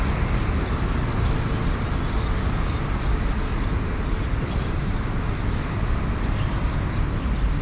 花蓮市, Taiwan - In the Square
In the Square, Birds singing, Traffic Sound
Binaural recordings
Zoom H4n+ Soundman OKM II